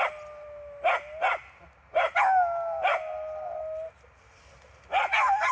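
Several dogs on leads barking and yipping at a deer in sight, with long, drawn-out whining cries held between the barks. The barks come in bursts, with a short lull about two-thirds through before another burst near the end.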